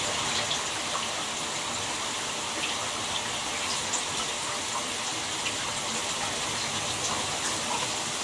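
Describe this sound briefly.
Rain falling steadily: a dense, even hiss with scattered sharp ticks of drops.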